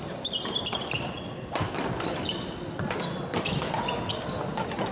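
Badminton play on a wooden sports-hall floor: sharp cracks of rackets striking shuttlecocks at irregular intervals, mixed with many short, high squeaks of court shoes.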